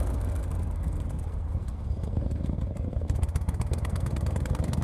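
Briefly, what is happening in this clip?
Vintage Harley-Davidson V-twin motorcycle engine running as the bike is ridden off.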